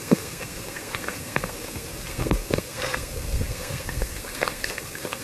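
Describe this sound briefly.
Raccoon chewing food close to the microphone: irregular wet, crunchy clicks of its jaws.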